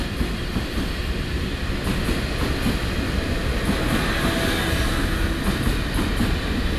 Zhenqian St., Shulin Dist., New Taipei City - Traveling by train
Traveling by train, Traffic Sound
Sony PCM D50+ Soundman OKM II